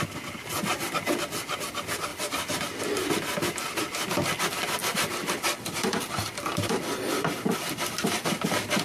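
Thin steel palette knife being worked under a heated guitar fingerboard extension, scraping with many small crackles as it pries at the glue joint between fingerboard and top. A few sharper cracks stand out about five and a half and six and a half seconds in.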